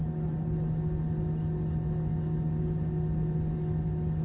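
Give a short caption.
Steady drone of an airliner cabin, with a strong constant low hum over a rumbling background and no change in level.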